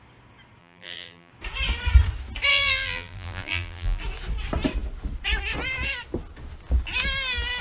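Domestic cat meowing repeatedly, starting about one and a half seconds in: several drawn-out meows with a wavering pitch, begging for food.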